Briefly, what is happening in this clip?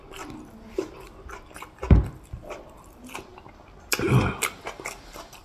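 Close-up wet chewing and lip smacking of a man eating soup-coated meat by hand: many short sharp mouth clicks with a few louder bites.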